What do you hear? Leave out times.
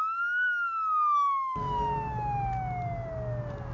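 Police siren giving a single wail.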